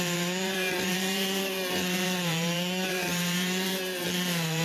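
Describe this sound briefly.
Small handheld two-stroke engine running at high revs.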